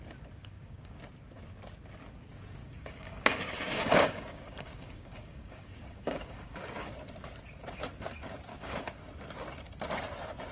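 Palm fronds rustling as they are dropped onto grass and laid out by hand: a sharp crack and a loud rustle about three seconds in, then several shorter rustles.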